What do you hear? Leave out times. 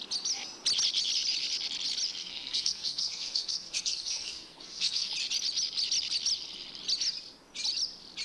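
Dense chorus of small birds twittering and chirping.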